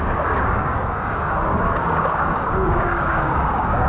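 Steady low rumbling noise with faint voices in the background.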